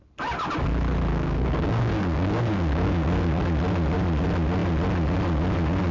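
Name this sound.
race car engine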